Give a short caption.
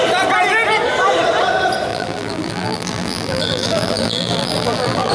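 Basketball game sounds in a large covered court: a ball bouncing on the concrete floor, with players and spectators calling out and talking.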